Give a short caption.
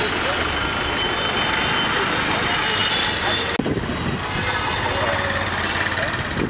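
Street traffic with vehicle horns tooting, and people's voices mixed in.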